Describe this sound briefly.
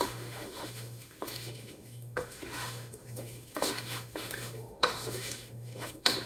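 Wooden spoon stirring chopped vegetables in sauce inside a nonstick pot, with irregular scrapes and light knocks against the pot, over a faint sizzle.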